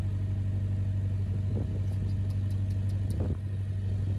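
Narrowboat's diesel engine running steadily at cruising speed, a deep even hum, with a few faint high ticks in the middle.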